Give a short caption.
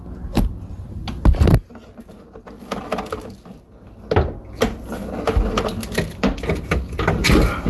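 Sewer inspection camera and its push cable being fed down a drain line, giving a run of irregular clicks, knocks and rattles.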